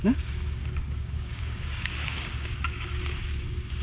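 Steady low rumble of wind buffeting the microphone, with a short rising vocal sound just after the start and a faint rustle about two seconds in.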